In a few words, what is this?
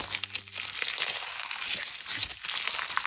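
slime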